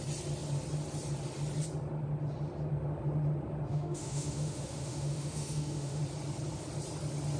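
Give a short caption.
Compressed-air paint spray gun hissing as it sprays clearcoat onto a car, over a steady low machine hum.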